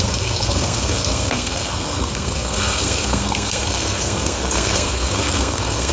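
Wooden spatula stirring and turning jollof rice with diced carrots and onions in a pot, over a steady sizzle from the pot on the heat. One sharp click, the spatula against the pot, about one and a half seconds in.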